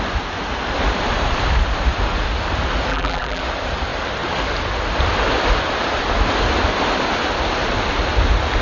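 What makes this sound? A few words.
rushing water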